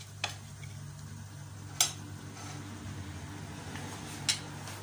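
A spatula knocks against a ceramic plate three times while cabbage rolls are served onto it, the second knock the loudest, over a steady low hum.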